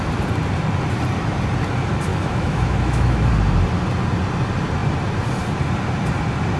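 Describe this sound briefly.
Steady engine and road rumble of a Ford Transit camper van driving along, heard from inside the cab.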